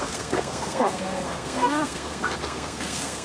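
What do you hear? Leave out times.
Chickens clucking: a run of short calls over a steady low background hum.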